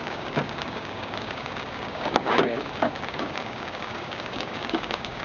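Steady patter of rain, with a few clicks and knocks from a jump-starter's clamp being handled and fixed onto a truck battery.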